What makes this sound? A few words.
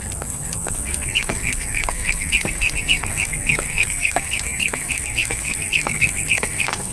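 jump rope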